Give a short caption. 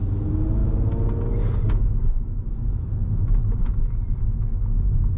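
2006 Volkswagen Passat's 3.2-litre VR6 engine and cat-deleted exhaust during steady driving, a continuous low rumble.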